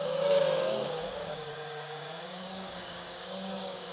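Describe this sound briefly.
FPV freestyle quadcopter's motors and propellers running.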